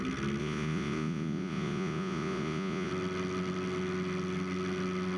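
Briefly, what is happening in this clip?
Seaplane's piston engine running on the water, with water rushing along the hull.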